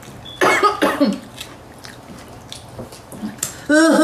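A woman coughs hard a couple of times about half a second in, a reaction to spicy-hot food. Near the end she lets out a drawn-out, wavering wordless 'ooh'.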